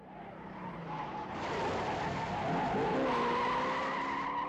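Car tyres skidding and squealing in a long, loud skid over a running car engine, loudest from about one and a half seconds in until near the end. A police siren wailing fades out in the first moment.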